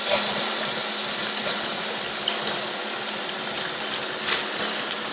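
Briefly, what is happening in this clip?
Water from a hose rushing and splashing steadily onto the turbine inside a homemade model hydroelectric generator, with a steady low hum underneath and a few faint ticks.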